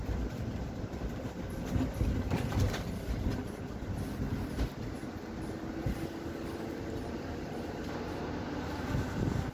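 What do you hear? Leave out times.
Ambulance driving, heard from inside its rear patient compartment: a steady low road rumble with scattered knocks and rattles from the box body and fittings.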